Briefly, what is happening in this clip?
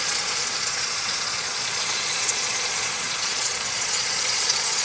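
Browned oxtails sizzling steadily in a hot pot as marinade is poured over them.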